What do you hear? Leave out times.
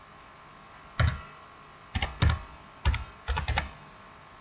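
Typing on a computer keyboard.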